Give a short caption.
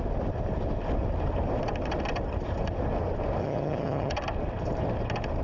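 UTV (side-by-side) engine and drivetrain running steadily at cruising speed on a smooth dirt road, mixed with tyre and road noise.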